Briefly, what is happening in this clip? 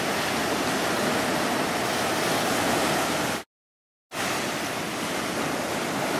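Ocean surf washing onto a beach: a steady rushing noise that swells and eases gently.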